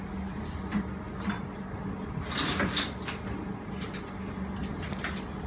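Scattered light knocks and scrapes as an outdoor split air-conditioner unit is set down and shifted into place on the metal bars of a support stand, the busiest knocks about two and a half seconds in, over a steady low hum.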